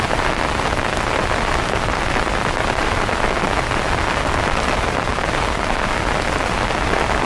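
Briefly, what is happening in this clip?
Steady rain falling through a maple forest, an even hiss with many individual drops ticking close by.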